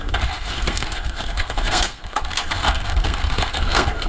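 Cardboard box and packaging being opened and handled by hand: rustling, crinkling and many small clicks and scrapes, with sharper crackles about two seconds in and again near the end.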